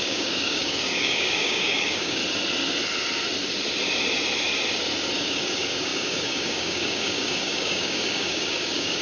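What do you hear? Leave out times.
Vacuum cleaner running with a steady rushing noise.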